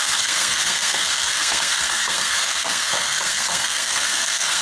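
Ground beef, peppers and tomato paste sizzling in a nonstick pan, stirred with a wooden spoon: a steady frying hiss with scattered light scrapes and taps of the spoon. The tomato paste is being cooked in the pan to take away its raw taste.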